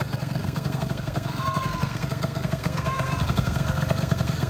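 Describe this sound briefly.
Yamaha Super Jog ZR scooter's two-stroke engine, bored up to 70cc, idling.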